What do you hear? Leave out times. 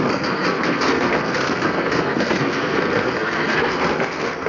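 Chinese New Year firecrackers and fireworks going off all over a city.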